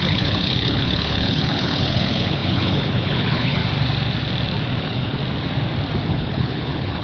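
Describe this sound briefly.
Road traffic on a wet street: a steady engine hum and tyre hiss.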